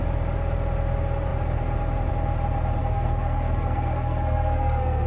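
Large propane-powered forklift's engine running steadily while it holds a heavy machine on its forks, with a steady whine over the low engine rumble.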